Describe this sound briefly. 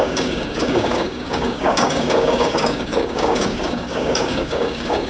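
A small battery-powered drive turning a weighted rotating arm at full speed, about 60 RPM, giving a continuous ratcheting, gear-like mechanical clatter with small repeated clicks.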